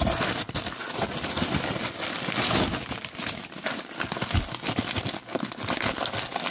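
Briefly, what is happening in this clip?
Grey plastic poly mailer bag crinkling and rustling as it is handled and opened and a box is pulled out of it. The sound is irregular crackling, with a few louder crackles along the way.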